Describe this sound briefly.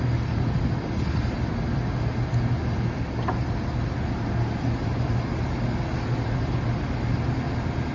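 Hyster H120-6 heavy forklift's diesel engine idling steadily.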